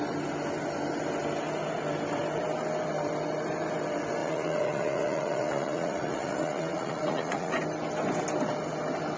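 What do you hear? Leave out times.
Diesel engines of a JCB 3DX backhoe loader and a Sonalika tractor running steadily, with a few faint knocks as the backhoe works.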